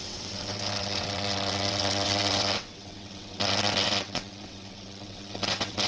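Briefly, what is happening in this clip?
Vacuum tube Tesla coil discharging: sparks arcing onto a ceramic plate on the top load, a steady mains-rate buzz with a sizzling hiss over it. The buzz breaks off briefly several times and resumes.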